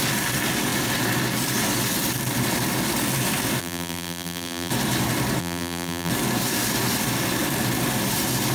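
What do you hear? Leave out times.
Food sizzling steadily as it fries in a wok.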